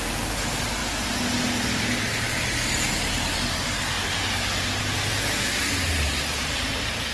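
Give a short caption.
Road traffic: cars and vans driving over the level crossing on a wet, slushy road. Engine rumble and tyre noise swell and fade as each vehicle passes.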